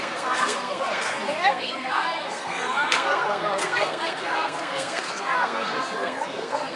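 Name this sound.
voices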